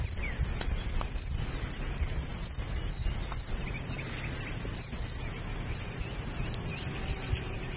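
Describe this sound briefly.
Steady, high-pitched chorus of insects chirping in a fast pulsing trill, with occasional low rumbles.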